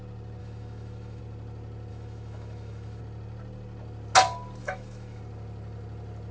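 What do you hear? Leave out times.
Bobcat T300 skid steer's diesel engine running steadily while it works brush, with a few sharp knocks.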